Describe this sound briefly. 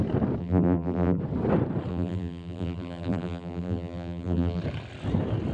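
Underbone motorcycle engines revving on a steep dirt hill climb, the pitch wavering and surging, mixed with people shouting.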